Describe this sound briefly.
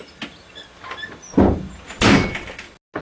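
A door being opened and shut: a few faint squeaks and clicks.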